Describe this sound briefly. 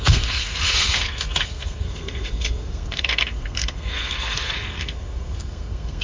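LEGO car doors being opened by hand.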